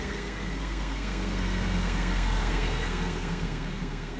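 A motor vehicle passing by: a steady rumble and road noise that swell to a peak about halfway through, then fade.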